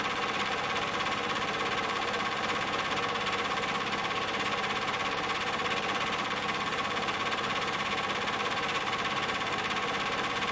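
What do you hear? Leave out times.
Steady whirring clatter of a Super 8 film projector running, even in level and unchanged throughout.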